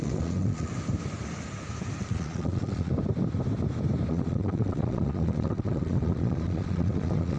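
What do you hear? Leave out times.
Big surf breaking and washing up the beach, a steady rushing roar, with wind buffeting the microphone.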